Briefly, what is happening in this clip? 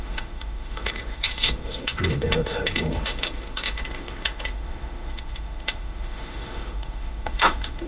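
Small metal tools clicking and clinking against the rocker arms and adjusting screws of a Volvo Penta KAD 44 diesel's valve gear while its valve clearances are set, with one sharp clack late on.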